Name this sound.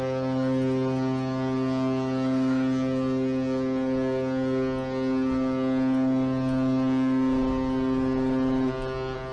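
ship horn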